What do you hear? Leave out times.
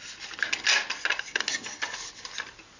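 C-cell alkaline batteries being pushed into the plastic battery compartment of a battery-powered toy train locomotive.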